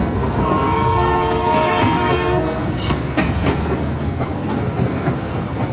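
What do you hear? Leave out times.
A train running with a steady rumble and wheels clicking over the rail joints.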